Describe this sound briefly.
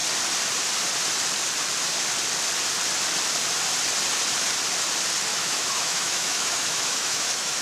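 Waterfall cascading over boulders into a river: a steady, even rushing hiss of falling and splashing water.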